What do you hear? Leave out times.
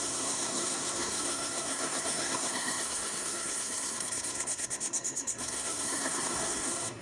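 Lathe running with a zinc-aluminium flywheel casting bolted to the faceplate, taking another facing cut to clean up small holes and hollows left in the face: a steady machine whir.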